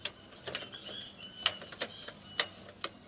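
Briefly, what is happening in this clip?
Irregular light clicks, taps and scraping from hand work on a corrugated metal roof sheet, with a few sharper knocks among them.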